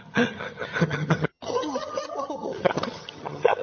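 Young men laughing hard in quick, high-pitched giggles and cackles. The sound breaks off for a moment about one and a half seconds in, then another bout of laughter follows.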